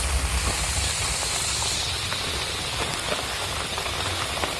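Rain falling steadily on trees, an even hiss with faint scattered ticks of drops and some low rumble in the first couple of seconds. A brief louder rush comes just before the end.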